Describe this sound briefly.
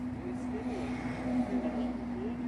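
A steady, even machine hum, with voices talking in the background.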